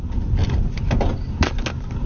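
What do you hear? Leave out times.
Sharp clicks and knocks, a dozen or so scattered irregularly, from equipment being handled at the back of a pressure-washing truck rig around its hose reels and spray wand. Under them runs a steady low rumble.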